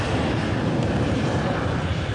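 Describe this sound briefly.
Boeing 737-800's CFM56 jet engines at takeoff power during the takeoff roll.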